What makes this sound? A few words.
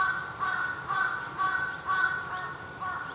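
crow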